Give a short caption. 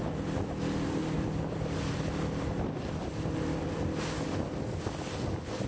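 Motorboat engine running steadily.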